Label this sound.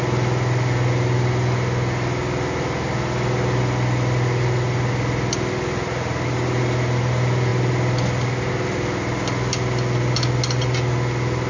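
machine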